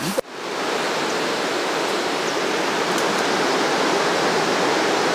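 Stream water running, a steady even rush that starts abruptly just after the start.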